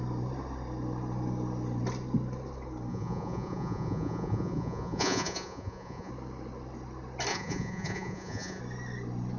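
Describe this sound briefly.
John Deere 17D mini excavator's diesel engine running steadily while the bucket handles logs, with several sharp knocks of the bucket and logs striking wood.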